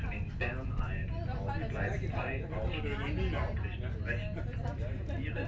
Ankunft und Durchsage des Zugbegleiters in Bern Hauptbahnhof, Verbindungshinweise, die Stimme aus dem off, Zuggeräusche, Passagiere im Gespräch
Bern, Schweiz